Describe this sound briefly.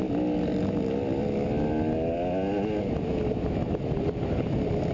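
Dirt bike engine running hard along a trail, heard from the rider's helmet, its pitch rising and falling as the throttle is opened and rolled off.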